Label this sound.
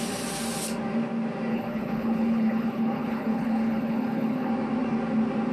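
spray gun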